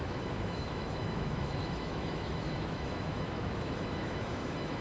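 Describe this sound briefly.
Airbus A320-232's IAE V2500 turbofans at takeoff thrust, a steady low rumble as the jet rolls, lifts off and climbs away.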